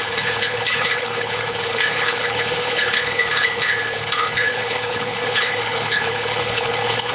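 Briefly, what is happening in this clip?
Small tractor's engine running steadily while a tractor-drawn potato digger lifts soil and potatoes, with a dense rattling clatter from the digger's shaking conveyor.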